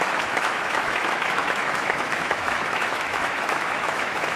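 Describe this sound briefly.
Audience applauding.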